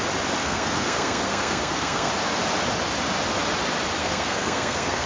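Fast-flowing mountain river rushing over rocks in white-water rapids: a steady, even rush of water.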